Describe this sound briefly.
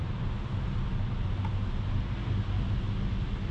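Road traffic: a steady wash of passing vehicles with a low engine hum underneath.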